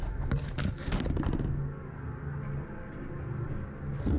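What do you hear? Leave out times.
Inside a Guthrie hydraulic elevator car: a steady low hum.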